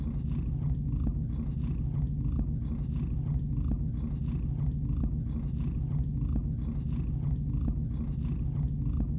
Sound effects > Animals
A cat purring. Looped.